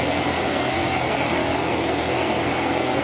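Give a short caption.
Tractor-driven paddy thresher running steadily, its threshing drum and the tractor engine making a loud, continuous mechanical noise as it threshes rice and blows out straw.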